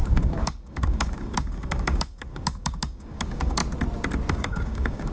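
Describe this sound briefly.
Fast typing on a computer keyboard.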